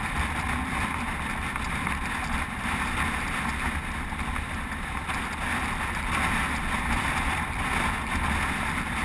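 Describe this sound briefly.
Steady wind rush and road noise picked up by a GoPro riding on a moving road bicycle at speed in a group.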